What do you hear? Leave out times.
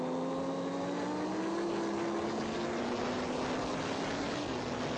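Racing motorcycle engine heard onboard at speed, under heavy wind rush across the microphone.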